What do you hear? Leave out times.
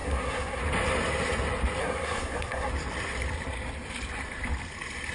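Kayak paddle strokes splashing and dripping water beside a Fluid Bamba sit-on-top kayak, with a low rumble underneath and occasional sharp knocks.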